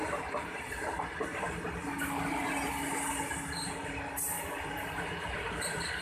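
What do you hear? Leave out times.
Steady rumble and wheel clatter of a long freight train's open box wagons, loaded with coal, rolling past on the rails.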